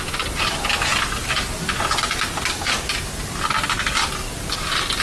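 Rapid, irregular clicking and tapping in clusters, like small hard objects being handled on a table.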